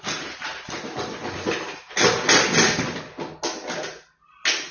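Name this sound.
plastic toys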